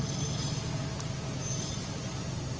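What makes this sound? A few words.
background noise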